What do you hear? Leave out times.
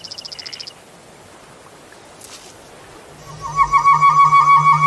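Birds chirping and trilling.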